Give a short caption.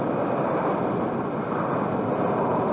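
Steady road noise inside a car cruising at about 70 km/h, picked up by a dashcam's microphone: an even rush of tyre and engine noise that swells gently now and then.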